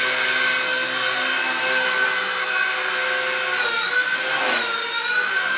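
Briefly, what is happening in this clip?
Blade mCP X micro collective-pitch RC helicopter in flight.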